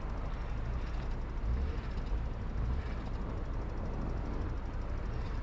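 Steady low rumble and road noise of a car driving.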